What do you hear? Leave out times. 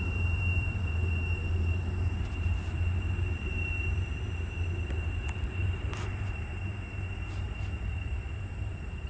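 Diesel locomotive pulling a local freight train out of a rail yard, its engine a steady low rumble.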